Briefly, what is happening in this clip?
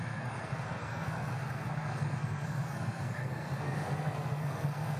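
Heavy diesel engines of Komatsu dozers and Caterpillar 657 scrapers working together, a steady loud low drone with a faint wavering whine above it.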